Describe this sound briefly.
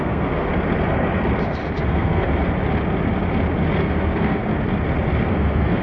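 Steady road, tyre and engine noise inside the cab of an Airstream Class A motorhome cruising on the interstate.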